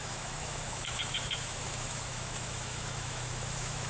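Steady high-pitched chirring of insects, with a quick run of four short ticks about a second in.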